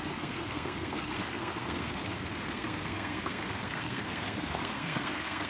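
Pumped water of a pondless backyard waterfall spilling over stacked rocks and running down through river pebbles: a steady splashing and trickling.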